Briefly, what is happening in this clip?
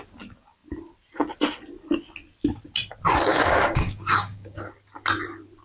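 Close-miked chewing of peeled sugarcane.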